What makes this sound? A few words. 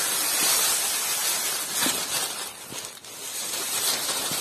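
plastic sheet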